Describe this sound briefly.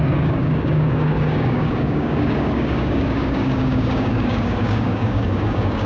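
Formation of six Hawker Hurricanes passing low overhead, their Rolls-Royce Merlin V12 piston engines and propellers making a loud, steady, deep drone.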